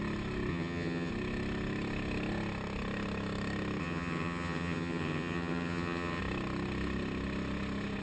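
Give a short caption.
ATV engine running steadily under load as the quad climbs a rough, rocky dirt track.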